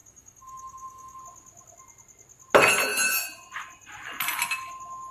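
A sharp metallic clatter about three seconds in that rings briefly, then a smaller clink and a short click near the end: metal tools or parts being handled and knocked together during motorcycle clutch reassembly.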